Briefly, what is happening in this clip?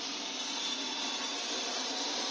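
Small RC model jet turbine running steadily at idle: an even rushing with a steady high-pitched whine.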